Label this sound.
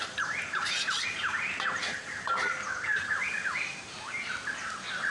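wildlife chorus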